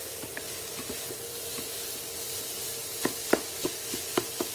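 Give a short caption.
Riced cauliflower fried rice sizzling in a nonstick frying pan as it is tossed with two wooden spatulas.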